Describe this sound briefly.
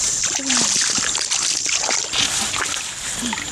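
Splashing and sloshing of feet and hands moving through shallow muddy water, in many short irregular splashes, with a few brief snatches of girls' voices.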